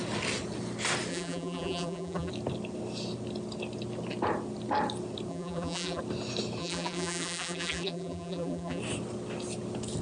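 Close-up mouth sounds of a person chewing a mouthful of shrimp scampi pasta, with wet smacks and a few sharp clicks, the loudest about four and a half seconds in, over a faint steady hum.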